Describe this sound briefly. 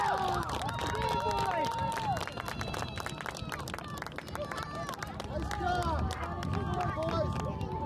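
Soccer spectators and players talking and calling out, overlapping and indistinct.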